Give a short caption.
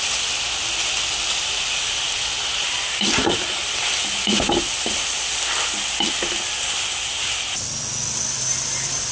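Vegetables, squid balls and diced ham stir-frying in a wok: a steady sizzle.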